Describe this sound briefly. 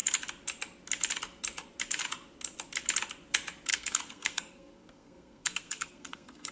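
Computer keyboard typing.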